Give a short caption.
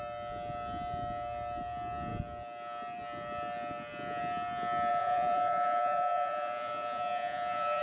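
Federal Signal Thunderbolt 1000T rotating siren sounding the Full Alert signal: one steady, unwavering tone that swells and fades as the horn turns toward and away from the listener. Gusts of wind rumble on the microphone in between.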